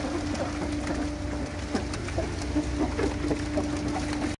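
Wet pemecou sea catfish flapping and slapping in the bottom of a wooden boat as the seine catch is hauled in: an irregular patter of small wet slaps and clicks over a steady low hum. The sound cuts out abruptly near the end.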